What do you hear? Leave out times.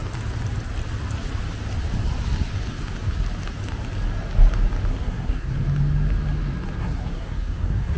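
Street ambience in the rain: wind rumbling on the microphone.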